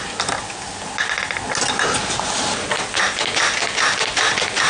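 Hands working on small parts and tools, making a run of short, hard clicks and taps that grow busier from about three seconds in.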